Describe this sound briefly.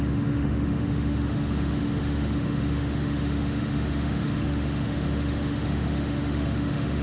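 Heavy engine running steadily under work, with a low, regular throb and a steady hum.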